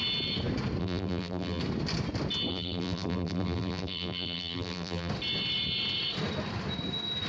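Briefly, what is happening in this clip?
Rumble and rattling of an open three-wheeled rickshaw riding over a town street.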